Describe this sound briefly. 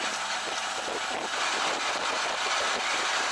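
Kubota combine harvester running steadily, with straw rustling and scattered crackles as jammed rice straw is pulled by hand from its clogged rear straw cutter.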